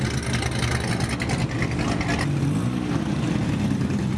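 Car engine running nearby at a car meet with a steady low drone, a brief rise and fall in engine pitch about halfway through like a light rev.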